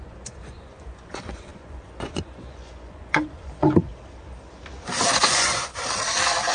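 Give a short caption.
Light knocks and scrapes of a knife spreading butter on a baked loaf.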